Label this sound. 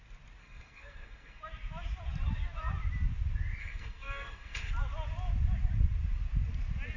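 voices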